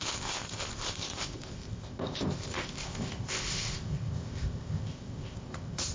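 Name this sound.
plastic bag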